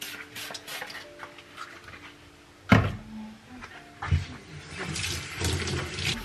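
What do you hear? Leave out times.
Clicks and knocks of a plastic spray bottle and metal stove grates being set down and handled on a kitchen counter, with a few short whines in between.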